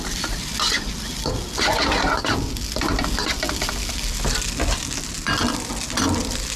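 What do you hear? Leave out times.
Fried rice being stirred and tossed in a hot wok: a spatula repeatedly scrapes the pan while the rice and oil sizzle.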